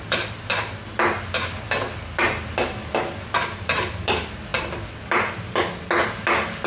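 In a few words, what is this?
spatula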